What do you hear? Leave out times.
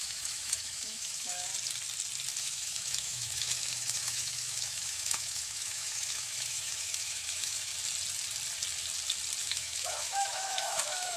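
Chicken pieces glazed with sweet soy sauce sizzling steadily in an open double-sided nonstick grill pan, a continuous frying hiss.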